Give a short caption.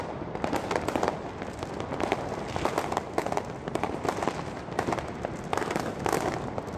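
New Year's Eve fireworks and firecrackers going off from all directions: a continuous barrage of many overlapping bangs and crackles, with no pause.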